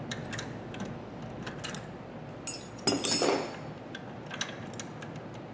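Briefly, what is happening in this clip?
Metal hand tools clinking and tapping against the steel parts of a power step assembly as its bolts and screws are taken out. The clicks are scattered.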